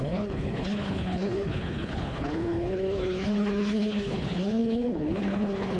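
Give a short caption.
KTM 125SX single-cylinder two-stroke motocross engine run hard, its pitch climbing and falling again and again with throttle and gear changes.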